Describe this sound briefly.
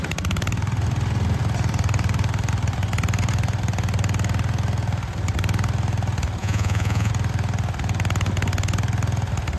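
1970 Gilson garden tractor's engine running steadily under load while its rear-mounted rototiller churns the soil, with a few brief dips in level.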